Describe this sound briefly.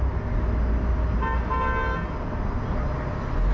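Street traffic running with a steady low rumble.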